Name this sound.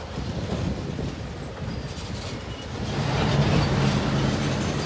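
freight train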